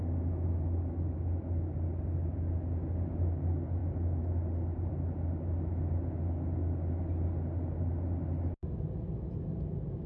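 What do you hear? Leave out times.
Steady airliner cabin noise in flight, the engines and airflow running with a strong low hum.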